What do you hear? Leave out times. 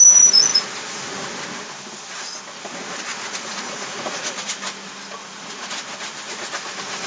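Paintbrush stroking paint onto a canvas.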